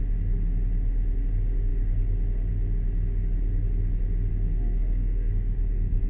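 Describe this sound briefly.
Jeep Wrangler running slowly off-road: a steady low rumble from the engine and drivetrain. A couple of sharp knocks come through.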